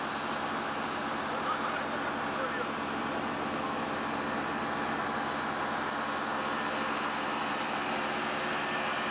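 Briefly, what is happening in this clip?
Fire pump engine running steadily at a constant speed.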